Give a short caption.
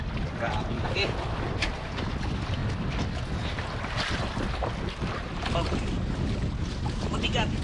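Wind buffeting the microphone over shallow sea water, a steady low rumble, with people talking in the background.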